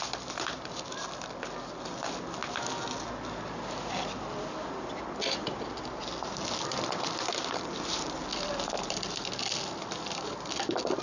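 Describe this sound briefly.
Potting soil and roots of a Syngonium Pixie crackling and rustling as gloved hands work the root ball out of its pot and tease it apart.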